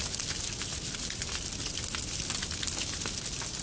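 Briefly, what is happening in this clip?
Wood fire crackling in a fireplace: frequent short pops and snaps over a steady low rumble of the burning logs.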